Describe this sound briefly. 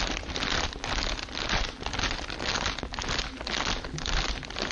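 Pearl necklace being fiddled with.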